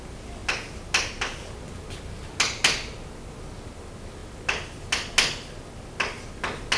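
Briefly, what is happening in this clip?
Chalk tapping and scratching on a chalkboard as equations are written.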